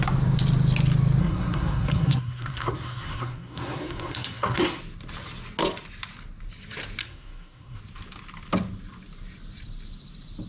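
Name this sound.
hand tools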